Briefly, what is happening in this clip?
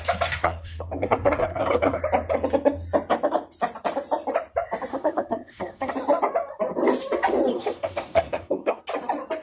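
Aseel chickens, roosters and hens, clucking continuously, with sharp clicks and knocks now and then.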